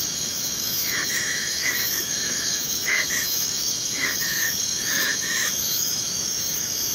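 Night ambience of crickets and other insects: a steady high-pitched chirring, with a few short, faint sounds in the middle.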